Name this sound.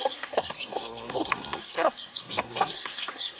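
chicken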